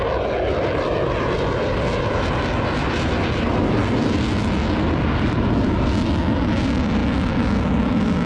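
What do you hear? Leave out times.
Jet noise of an F-35 Lightning II, its single F135 afterburning turbofan, flying past.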